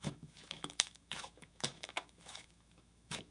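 Thick jelly slime, slightly wet, being pressed and stretched by hand, giving irregular sticky clicks and pops, a dozen or so over a few seconds.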